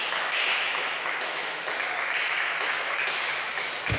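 Table tennis rally: the celluloid-type ball clicking off bats and table in a steady rhythm of about two strikes a second, with a heavier thump near the end.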